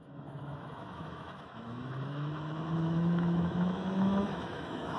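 Nissan Micra approaching and driving past close by, its engine note rising as it pulls along the street over steady tyre and road noise, then dropping away about four and a half seconds in as it slows.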